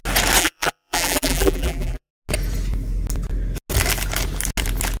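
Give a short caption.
Plastic shrink-wrap being torn off a trading-card blaster box and crinkled in the hands, with scattered clicks and scrapes of the cardboard box and packs. The crackling cuts out suddenly to dead silence several times.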